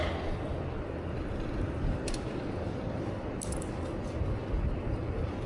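Steady low rumble of wheels rolling over stone block paving, with a few short high clinks about every one to two seconds.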